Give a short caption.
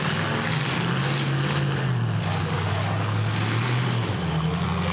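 Several demolition derby cars' engines revving, their pitch rising and falling over and over as the cars accelerate and back off, loud and continuous.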